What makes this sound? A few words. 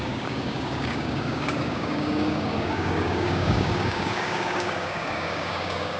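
truck engine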